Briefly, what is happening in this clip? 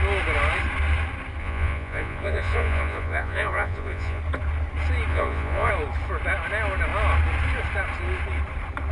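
A man talking over a steady low rumble of wind buffeting the microphone, out on a rough sea.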